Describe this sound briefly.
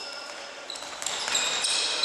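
Athletic shoes squeaking again and again on a wooden sports-hall floor during handball play, with a handball bouncing.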